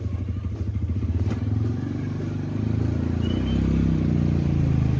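Small motor scooter engine running at low speed, growing louder from about two seconds in as it comes closer. A single click about one and a half seconds in.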